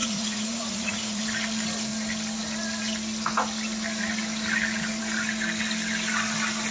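Beef strip loin searing in margarine in a stainless steel pot: a steady sizzle with scattered crackles over a constant low hum. Two short clinks about three and a half seconds in.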